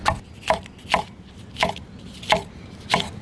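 Chef's knife slicing a red bell pepper on a wooden cutting board: about eight sharp knocks of the blade on the board, quick at first, then spaced further apart.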